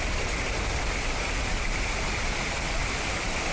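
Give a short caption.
Loud, steady rushing noise on the nest webcam's microphone, heaviest in a churning low rumble. No bird call stands out above it.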